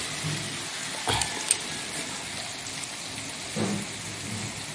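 Marinated chicken pieces sizzling in oil in a frying pan, a steady fine crackling hiss. A couple of sharp knocks come just over a second in, and a short dull thump near four seconds in.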